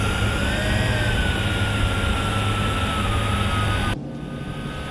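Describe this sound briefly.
Tarantula X6 quadcopter's motors and propellers whining in flight, the pitch drifting slowly up and down with throttle, over a noisy hiss.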